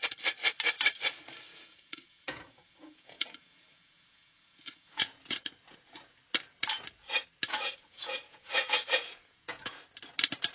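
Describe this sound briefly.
Cooking in a pot on a gas stove: a spoon stirring and scraping against the pot and a stainless steel lid clinking as it is lifted and set down, over a faint sizzle of frying food.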